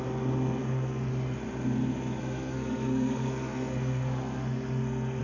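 Outboard motor on a small steel boat running at a steady speed: a constant, even drone that holds the same pitch throughout.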